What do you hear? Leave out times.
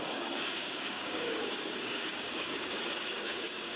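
Water jet cutter's high-pressure jet hissing steadily as it cuts through a brass padlock.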